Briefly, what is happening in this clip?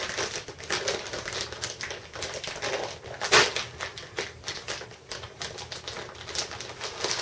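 Clear plastic packaging crinkling and crackling as it is handled and opened by hand: a dense run of rapid clicks and crackles.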